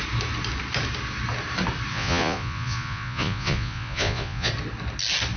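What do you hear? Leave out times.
Hand ratchet tightening the cable nut on a car's positive battery terminal: scattered light clicks and taps.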